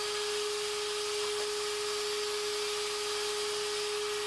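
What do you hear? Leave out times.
CNC router spindle (Mafell FM 1000 router) spinning a 6 mm two-flute end mill at about 25,000 rpm and cutting 5083 aluminium, a steady high whine over the hiss of the cut.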